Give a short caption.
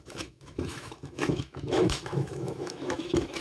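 Hands tearing open a taped cardboard toy box: irregular ripping, crinkling and crackling of the card and paper, with sharp little snaps as it gives.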